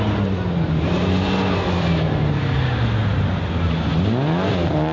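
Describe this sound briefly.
Volvo Amazon rally car's four-cylinder engine.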